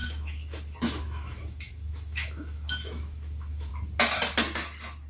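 Metal spoon and chopsticks clicking and clinking against rice bowls during a meal, with scattered short clicks and a louder burst of noise about four seconds in, over a steady low hum.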